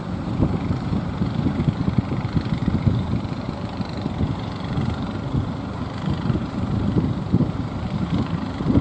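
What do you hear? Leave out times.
Engines of wooden outrigger fishing boats running as the boats push out through the surf: a steady low chugging under the noisy wash of breaking waves.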